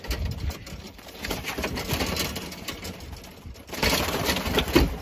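Pigeons being let out of a wooden box: rustling, then wings fluttering and clattering as they take off. The loudest burst comes about four to five seconds in.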